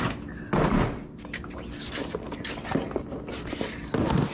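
A few knocks and thumps from plastic tackle boxes being handled and set down: a loud clatter about a second in, a sharp click around three seconds, and a loud double knock near the end.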